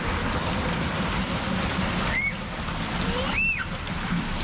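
Heavy rain pouring down steadily, a dense even hiss, with two short high-pitched squeals about two and three and a half seconds in.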